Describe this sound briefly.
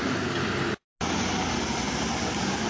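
Diesel engine of a Shantui crawler bulldozer running steadily while pushing sand.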